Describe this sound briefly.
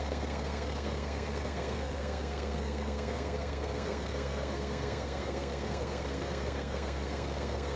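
Cessna 152's four-cylinder Lycoming O-235 engine and two-blade propeller droning steadily in flight, heard from inside the cockpit.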